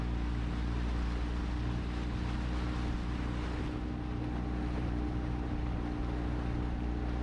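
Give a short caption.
A small motorboat's engine running steadily with a constant drone, over the splash and rush of water along the hull and wind buffeting the microphone.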